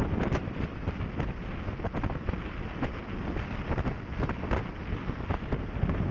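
Heavy, gusty wind buffeting on the microphone of a moving two-wheeler, a loud low rumble that covers the ride's engine and road noise.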